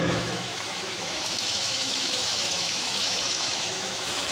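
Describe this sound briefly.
Chicken and vegetables sizzling quietly in a nonstick wok while a wooden spatula stirs them.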